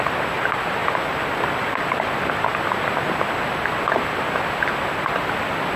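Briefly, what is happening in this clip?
Trail-camera field recording.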